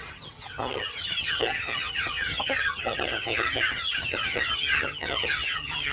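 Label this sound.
chicken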